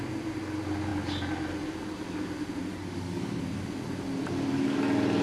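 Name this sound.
vehicle engine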